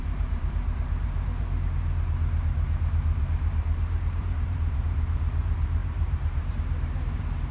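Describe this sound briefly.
Steady low drone of a car ferry's engines, with a fast, even throb.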